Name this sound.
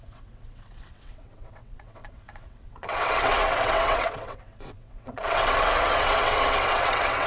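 sewing machine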